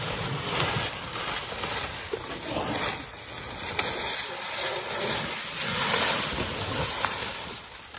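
African elephant browsing a leafy bush with its trunk: leaves and branches rustling and shaking in irregular swells, with a few sharp twig cracks.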